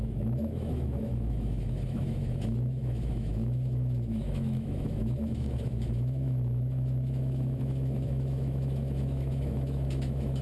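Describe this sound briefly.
Race car engine heard from inside its stripped, roll-caged cabin.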